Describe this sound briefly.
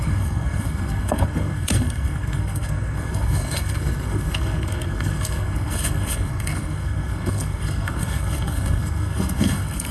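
Irregular light clicks and small metallic clinks from the parts of a toy model car being handled and worked on, over a steady low hum.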